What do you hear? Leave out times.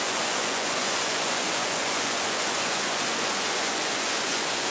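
The Rhine Falls, a massive river waterfall, pouring and crashing in a loud, steady, unbroken rush of water.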